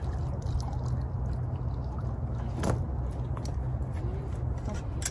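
A steady low rumble, with one sharp knock about three seconds in and a short clatter of clicks near the end.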